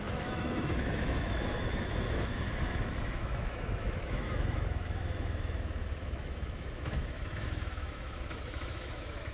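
Vehicle engine running steadily with a heavy low rumble.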